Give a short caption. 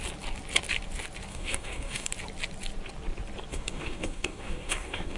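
Close-mic chewing of a mouthful of sausage onion bread, a steady run of short wet clicks and crunches.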